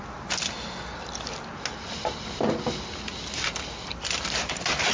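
Aluminium foil crinkling and rustling in short, irregular bursts, with small clicks and soft wet handling noises, as gloved hands pull the bones and meat of a smoked lamb shoulder apart on it.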